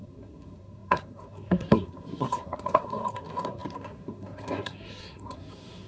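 Light clicks and knocks of a necklace of carved ivory beads and silver-mounted pendants being moved and set down on a wooden table, most of them bunched in the first half.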